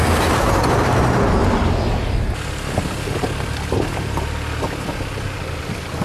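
2024 Toyota Land Cruiser on a dirt trail: engine and tyres running over loose dirt with a spray of grit that fades over the first couple of seconds. Then it crawls slowly over rocks, with a low engine hum and scattered knocks and crunches of tyres on stone, the sharpest about four seconds in.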